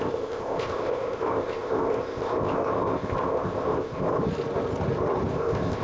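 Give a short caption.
Steel wheels of a pedal-powered rail trolley (Fahrraddraisine) rolling along the track, with a steady metallic hum and frequent rattling clicks.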